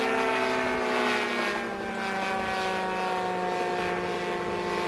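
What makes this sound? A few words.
gyroplane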